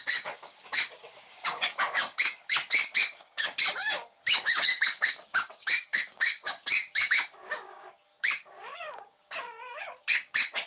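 Black cocker spaniel demand-barking for a beer can: sharp, high-pitched barks in quick volleys, several a second, with a short lull of softer sounds near the end.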